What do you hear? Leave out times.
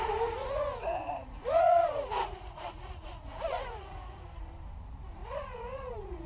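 ImpulseRC Alien 6-inch racing quadcopter in flight, its four KDE 2315 brushless motors and 6-inch propellers buzzing. The pitch repeatedly glides up and sinks back as the throttle is punched and cut.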